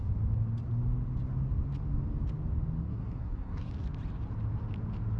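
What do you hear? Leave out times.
A steady low engine hum from the truck.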